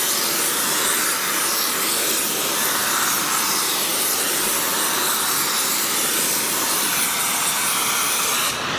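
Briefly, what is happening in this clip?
Oxy-fuel torch flame hissing steadily as it heats a cast iron casting.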